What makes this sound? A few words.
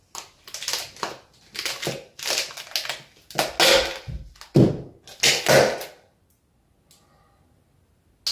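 packing paper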